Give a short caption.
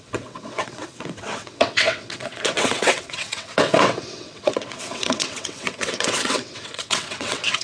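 Cardboard packaging and a plastic bag being handled while a box is unpacked. Irregular crinkling and rustling with a few sharper clicks and scrapes of cardboard.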